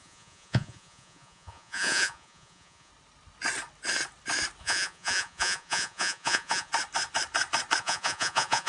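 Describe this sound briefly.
L.J.S.M. toy oscillating steam engine starting up: a few light knocks and a short hiss.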